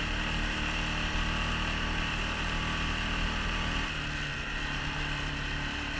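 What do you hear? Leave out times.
Arctic Cat 454 ATV's single-cylinder four-stroke engine running while riding over snow-covered ice.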